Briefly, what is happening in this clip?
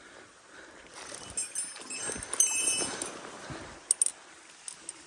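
Close handling noise, rustling and light knocking.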